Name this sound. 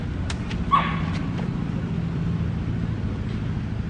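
dog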